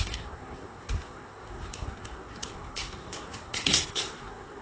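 Small handheld cutter clicking and snipping on thin headphone cable wire as it is cut and stripped: a run of faint, sharp clicks, the loudest cluster about three and a half seconds in.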